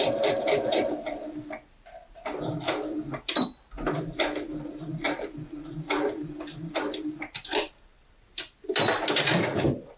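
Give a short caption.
Electric domestic sewing machine stitching a seam through fabric.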